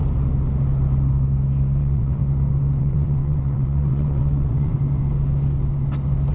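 Mazda MX-5 (NB) four-cylinder engine and road noise heard from inside the cabin while driving on a wet road: a steady low drone.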